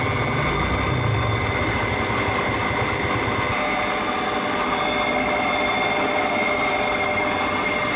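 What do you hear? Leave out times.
Small DC motor water pump running steadily with a high whine, pushing water through a plastic tube into a fish tank, where the stream trickles in.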